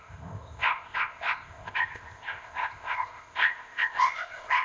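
Agility dog barking repeatedly as it runs the course: about a dozen short, high-pitched barks, coming quicker toward the end.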